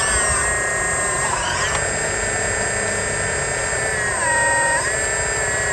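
Electric drive and pump motors of an RC hydraulic excavator whining steadily as the model climbs on its tracks. The pitch dips briefly a couple of times as the load on the motors rises.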